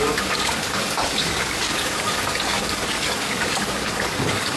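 A large wide pot of water at a rolling boil, bubbling steadily with a dense hiss and many small crackling pops.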